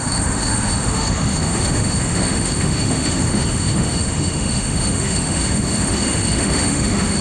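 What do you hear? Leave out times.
A steady high-pitched drone of insects.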